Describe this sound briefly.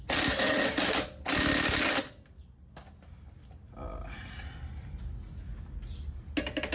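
Impact wrench hammering in bursts on the lower rear strut bolt of a Jeep Grand Cherokee, breaking it loose.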